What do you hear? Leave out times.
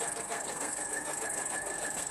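Motor-driven chaff cutter running steadily, chopping sugarcane stalks into fodder, with a fast, even chatter over a steady whine.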